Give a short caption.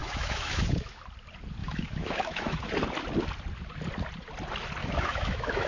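Water sloshing and splashing as a long-handled mesh net is dragged through the shallow flowing water of a concrete irrigation ditch to scoop out leaves and mud.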